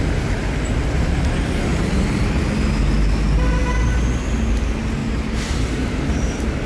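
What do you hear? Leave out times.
City street traffic on wet roads: a steady rumble of cars and buses.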